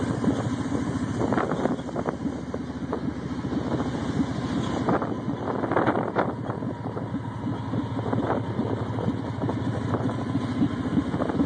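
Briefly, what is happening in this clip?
A vehicle's engine running steadily while driving down a paved mountain road, with wind buffeting the microphone and a few short clicks and knocks.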